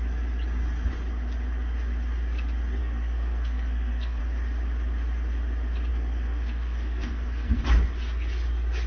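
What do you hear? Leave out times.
Steady low hum.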